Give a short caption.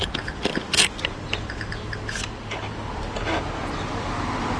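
A motor scooter's small engine running at idle, a steady low hum.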